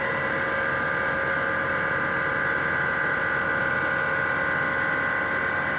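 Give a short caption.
Plastic pipe extrusion line machinery running: a loud, steady drone with several steady whining tones.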